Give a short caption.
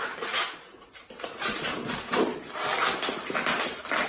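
Packing material rustling and crinkling steadily as items are unwrapped and pulled out of a parcel, with small crackles and handling knocks.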